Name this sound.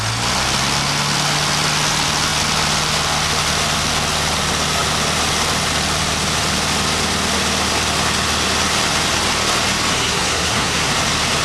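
airplane engine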